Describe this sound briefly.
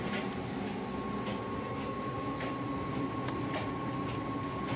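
Live fish flapping and water splashing in a canoe as cage traps are shaken out, heard as many scattered short clicks and slaps over a steady, unchanging hum.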